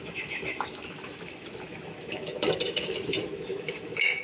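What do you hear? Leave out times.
Kitchen sounds as a glass lid is lifted off a bubbling pot.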